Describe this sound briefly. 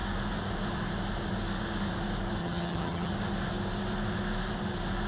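2008 Polaris Dragon Turbo snowmobile engine running at a steady cruising speed, with track and trail noise.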